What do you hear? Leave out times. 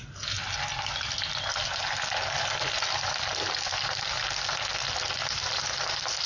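Rice-batter pakodas deep-frying in medium-hot oil in a pan: a dense sizzle full of small crackles.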